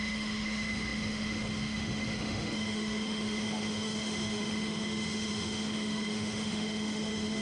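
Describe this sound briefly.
Jet turbine engines running steadily on a military flight line.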